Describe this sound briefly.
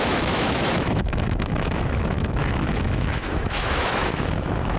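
Freefall wind rushing over the camera microphone during a tandem skydive.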